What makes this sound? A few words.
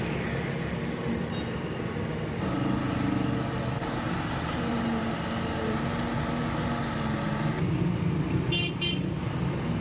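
road traffic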